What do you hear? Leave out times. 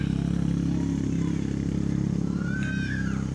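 Four-wheeler (ATV) engine running steadily while towing a small boat across grass.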